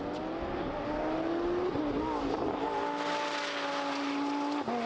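Audi R8 V10 accelerating hard past. The engine note climbs, wavers briefly around two seconds in, then holds a loud steady note as the car goes by. Near the end it drops suddenly as the car shifts up a gear.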